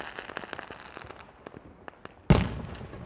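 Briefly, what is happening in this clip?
Fireworks display: aerial shells bursting in a string of sharp bangs, some in quick clusters.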